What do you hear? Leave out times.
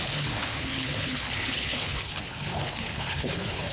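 Hot cooking oil sizzling steadily around battered chicken and spring rolls as they deep-fry, with a few light clicks of metal tongs turning the pieces in the pan.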